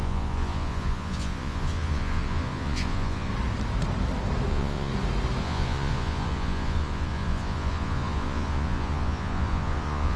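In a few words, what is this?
siren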